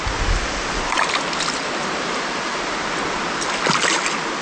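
Steady rush of flowing river water, with a few short clicks or knocks about a second in and again near the end.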